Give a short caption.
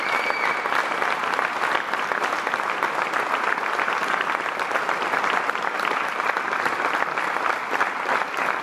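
A large audience clapping steadily.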